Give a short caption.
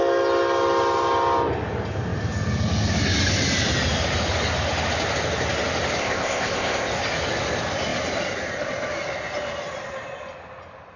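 Amtrak passenger locomotive horn sounding the grade-crossing signal: long, long, short, long.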